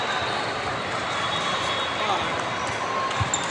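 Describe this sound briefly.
Indoor volleyball play on a hardwood court: a volleyball being hit and bouncing, sneakers squeaking in short high chirps, and voices of players and spectators, all echoing in a large gym.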